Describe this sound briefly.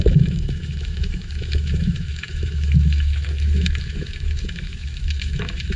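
Underwater sound through a diving camera's housing.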